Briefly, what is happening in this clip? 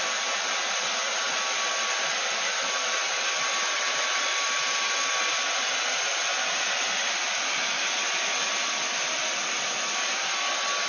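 Handheld hair dryer blowing steadily with a high hiss and a faint steady whine.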